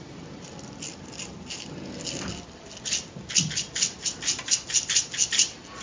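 Sprinkles rattling in a plastic shaker container as it is shaken over a frosted cake. The shakes are faint at first, then come loud and quick from about two and a half seconds in, about four to five a second.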